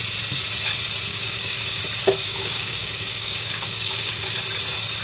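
Kitchen tap running steadily into a stainless steel sink as raw chicken is rinsed and rubbed under the stream, with one brief bump a little over one and a half seconds in.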